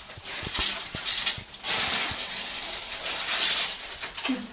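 Gift-wrapping paper and a large printed paper sheet rustling and crinkling in surges as they are pulled open and spread out.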